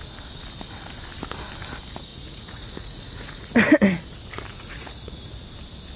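A steady, high-pitched chorus of forest insects, with faint footsteps on the dirt and leaf-litter trail. A brief, louder call cuts in about three and a half seconds in.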